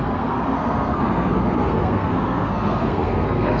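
Steady road traffic noise: cars and trucks passing on a busy multi-lane road, an even rushing hum. Near the end a station loudspeaker announcement begins.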